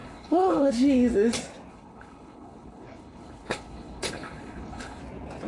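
A wordless, wavering vocal sound from a person, about a second long, followed by three or four sharp clicks spaced a second or so apart.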